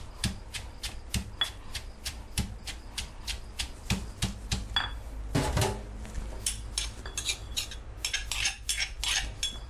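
Stone pestle pounding sliced shallots and lemongrass in a granite mortar to make a stir-fry paste: a steady run of knocks, about four a second.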